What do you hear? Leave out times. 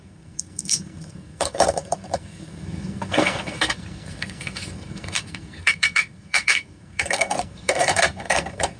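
Hard plastic toy food and toy dishes being handled and set down: irregular clusters of short clacks and clatters with quiet gaps between them.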